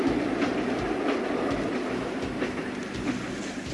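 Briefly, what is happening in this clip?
Passenger train running, its steady rumble heard from inside the carriage, with a few sharp clicks.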